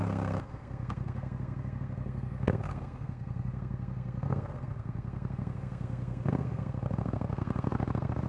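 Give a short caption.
Yamaha XSR700's parallel-twin engine running through an Akrapovic carbon full exhaust with the dB killer fitted, heard under way.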